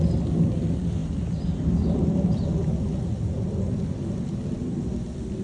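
Wind buffeting the microphone: an uneven low rumble that swells and eases.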